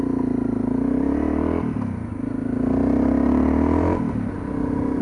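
Honda CRF250L's 250 cc single-cylinder four-stroke engine accelerating under way. Its pitch climbs, drops at a gear change about two seconds in, climbs again, and drops at another shift near the four-second mark before running steady.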